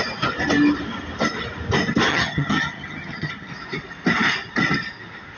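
Railway passenger coaches rolling away over jointed track: irregular metallic clacks of the wheels over rail joints above a low rumble, fading as the last coach draws off.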